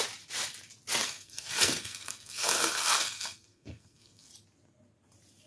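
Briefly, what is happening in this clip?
Aluminium hair foil crinkling and rustling in repeated bursts as bleached strands of a wig are wrapped and brushed.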